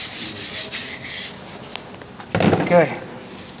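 A hand scrubber rubbing over the degreaser-soaked steel body of a casing advancer drill hammer, a scratchy scrubbing that stops about one and a half seconds in, followed by a single sharp click.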